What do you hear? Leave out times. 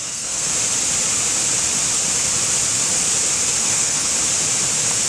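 Small forest waterfall and rocky creek cascade, water rushing steadily.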